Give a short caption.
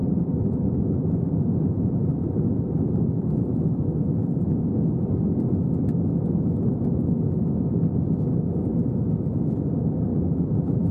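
Steady cabin noise in an Airbus A321-212 in flight, heard from a window seat over the wing: its CFM56 turbofan engines and the rushing air, strongest in the low range. It holds even throughout with no changes.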